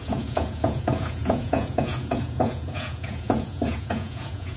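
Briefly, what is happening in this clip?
Food sizzling in oil in a wok while a wooden spatula stirs it.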